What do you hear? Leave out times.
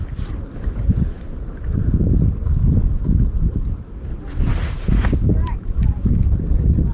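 Wind buffeting the microphone outdoors: an uneven, gusting low rumble.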